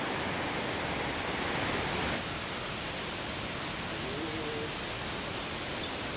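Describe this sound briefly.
Steady rush of water, an even hiss.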